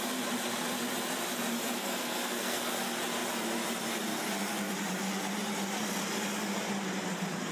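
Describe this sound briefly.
Pulling tractor's engine running loudly and steadily at high revs.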